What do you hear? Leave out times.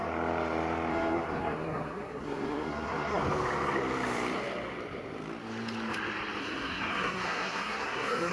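Rally cars' engines revving hard on a tight stage, their pitch rising and falling again and again as the drivers accelerate, lift off and change gear, with tyre skid noise.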